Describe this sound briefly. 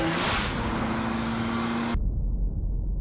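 Engine of a Baleno RS, a BoosterJet turbo hatchback, revving hard as it accelerates at speed, with several climbing rev sweeps and passing whooshes cut together.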